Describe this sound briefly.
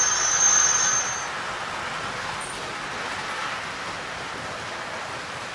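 Märklin model trains running on the layout's metal track: a steady rolling rattle of small wheels on rail.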